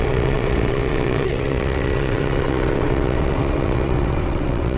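Truck engine idling steadily: a constant low drone with a steady tone on top, unchanging throughout.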